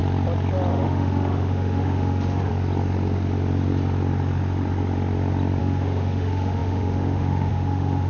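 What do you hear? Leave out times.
The four-cylinder Lycoming piston engine and propeller of a Reims-Cessna F172P Skyhawk, running steadily as the light plane taxis. It grows a little louder.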